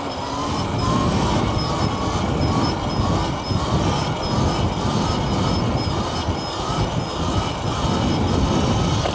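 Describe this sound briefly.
Wind buffeting the microphone of a rider on a moving electric dirt bike, a heavy, gusting low rumble.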